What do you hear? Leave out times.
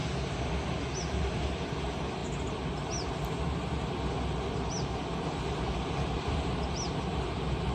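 Wind buffeting the microphone.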